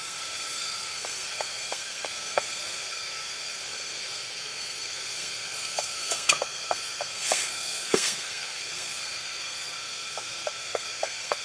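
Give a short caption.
Steady hiss of a pressurised burner heater running.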